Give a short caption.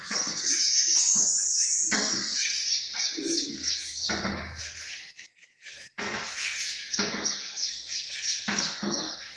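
Small birds chirping in quick, repeated high notes, with chalk scratching and tapping on a chalkboard as words are written.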